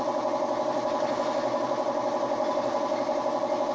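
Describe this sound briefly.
A motor running at a constant speed, an unchanging steady hum that does not rise, fall or stop.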